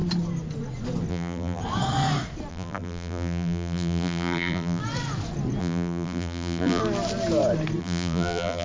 Malampa Province, Vanuatu - Kava bar in the evening
Men sitting and drinking Kava, chatting and spitting as they do every evening
August 2011